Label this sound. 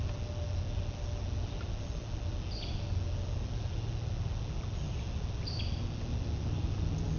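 bird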